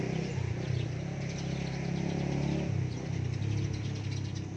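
A low, steady motor hum with faint bird chirps.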